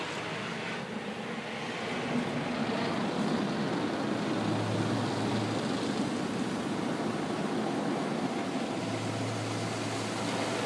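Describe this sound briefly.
Automatic car wash heard from inside the car: water spray and blue wash brushes working over the windows and body, a continuous rushing noise with a low machine hum that comes and goes.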